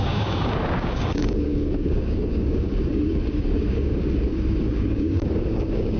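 Vehicle on the move with heavy wind rush on the microphone. About a second in, the sound changes abruptly to a low rumble of engine and road noise with a faint wavering engine note.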